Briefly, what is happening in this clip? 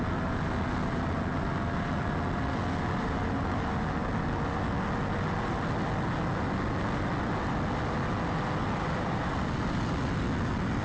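Sportbike engine running at highway cruising speed under a steady rush of wind.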